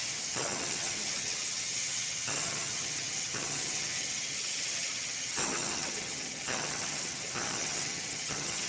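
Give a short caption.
A 5-ton fully hydraulic closed-die forging hammer striking a hot workpiece in its die.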